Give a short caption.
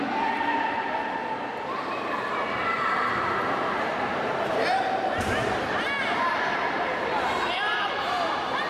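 Many voices shouting and calling out in a large hall, with a few sharp thuds as pencak silat fighters strike and throw each other onto the mat.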